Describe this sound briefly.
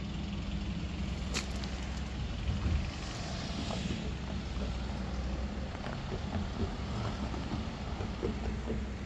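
Street traffic going by with a steady low rumble and passing vehicles swelling now and then.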